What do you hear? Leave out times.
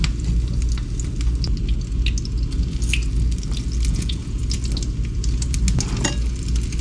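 Beaten egg frying in a small rectangular nonstick omelette pan on a gas burner, with small scrapes and taps of a spatula against the pan.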